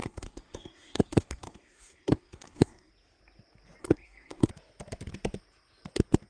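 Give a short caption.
Typing on a computer keyboard: irregular sharp key clicks in quick runs, with short pauses between the runs.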